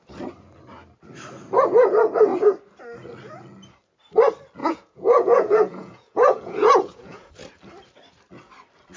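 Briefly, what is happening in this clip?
Large black-and-tan Gaddi dogs barking in repeated runs of short, loud barks with brief pauses between runs.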